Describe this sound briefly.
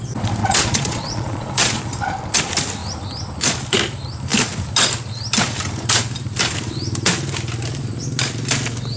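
Machete chopping bamboo stems.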